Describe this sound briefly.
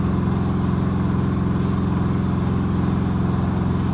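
Self-loading concrete mixer's 3 kW motor running with a steady low hum while its hydraulic loading hopper is raised.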